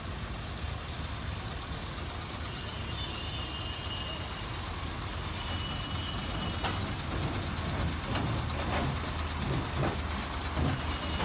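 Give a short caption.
Heavy truck engine running steadily at low revs.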